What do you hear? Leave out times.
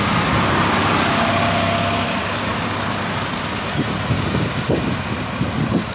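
Steady road traffic noise with wind buffeting the microphone in gusts as the camera moves along the road.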